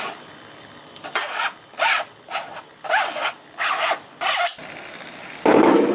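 Short rasping scrapes against a fine-mesh metal strainer, about seven strokes as the tomato sauce is worked through and off the mesh, followed near the end by one louder knock.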